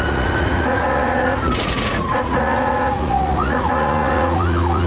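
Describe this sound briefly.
Fire engine siren heard from inside the cab, repeatedly winding up quickly and falling away slowly.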